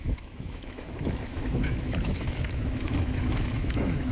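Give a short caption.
Mountain bike descending a dry dirt trail: tyres crunching and clicking over dirt and gravel.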